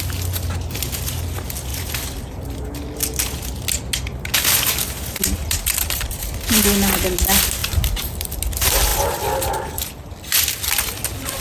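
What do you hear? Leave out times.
Dry, wilting hyacinth bean (bataw) vine leaves and stems rustling and crackling as they are handled and trimmed, with irregular snaps and crinkles.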